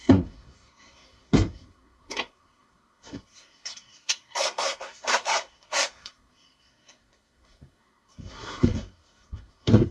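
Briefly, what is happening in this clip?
Softwood timbers knocked, slid and set down on a workbench, with scattered irregular knocks and rubbing.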